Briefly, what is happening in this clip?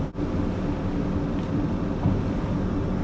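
Steady low hum of a quiet room with a computer running.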